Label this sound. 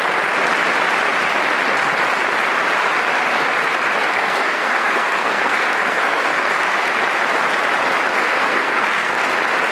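audience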